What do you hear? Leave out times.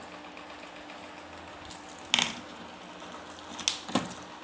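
Plastic drink pouch crinkling as a straw is worked into its small hole.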